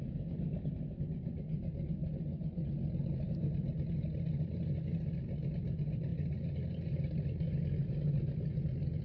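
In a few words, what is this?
boat engine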